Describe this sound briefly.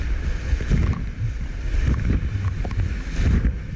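Whitewater rapid rushing around a kayak, loud and steady.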